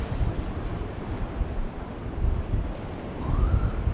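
Sea surf breaking and washing against the boulders of a rock jetty, with wind buffeting the microphone in uneven gusts.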